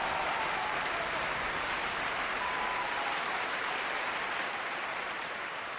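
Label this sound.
applause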